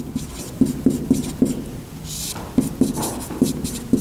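Hand writing during a lecture: a run of short, irregular taps with a brief scratchy stroke a little past the middle, as letters are written out.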